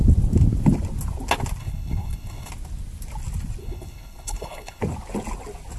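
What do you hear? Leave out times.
Low thumps and knocks from someone moving about and handling fishing line in a small boat.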